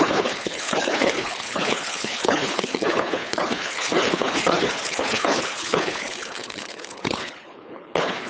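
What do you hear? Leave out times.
Kung Fu Master firework barrage cake firing: shots launch and burst in rapid succession.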